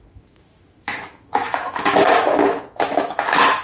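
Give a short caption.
Hard plastic clicks, knocks and rattles as a Multilaser HO041 robot vacuum is opened by hand to get at its dust bin.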